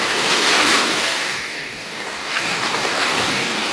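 Shallow stream water rushing and splashing around a hand in the water, swelling to its loudest about a second in. A few small sharp clicks come near the end.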